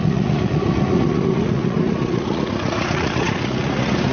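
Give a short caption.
Indonesian diesel passenger train passing at close range.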